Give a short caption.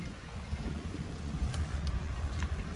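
Uneven low rumble of wind buffeting the microphone, with a few faint clicks.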